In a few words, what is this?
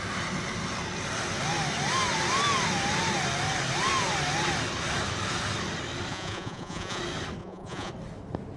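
cordless drill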